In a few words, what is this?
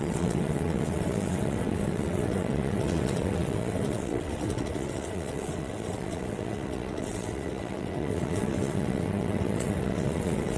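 bus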